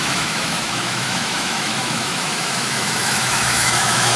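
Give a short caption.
Lionel 8902 toy steam locomotive running on three-rail tinplate track, pulling a train of cars.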